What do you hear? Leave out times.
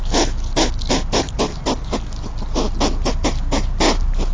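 European hedgehog snuffling.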